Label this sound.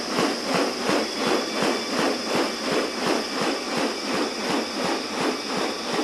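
bird wings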